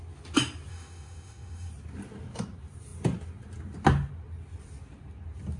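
Several sharp knocks and clicks at irregular intervals, the loudest a little after three and a half seconds in, over a steady low hum.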